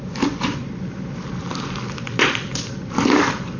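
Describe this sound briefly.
Thick slime mixed with iridescent glitter flakes, squeezed and poked by hand, giving irregular short squishing crackles.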